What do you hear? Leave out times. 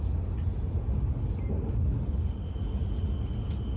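Steady low rumble of a Hayabusa Shinkansen running at speed, heard from inside the passenger cabin.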